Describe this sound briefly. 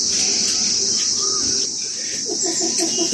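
A rooster crowing faintly.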